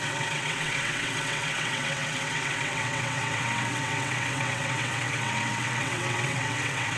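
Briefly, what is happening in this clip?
Small electric motor of a homemade slot car tire truer, running on 6 volts, whining steadily as it spins a slot car's rear axle. The rubber tires grind against sandpaper to be trued, and the motor's pitch wavers as they are pressed down.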